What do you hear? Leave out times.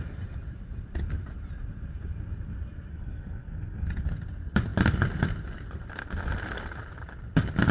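Aerial fireworks shells bursting in repeated clusters of booms and crackles.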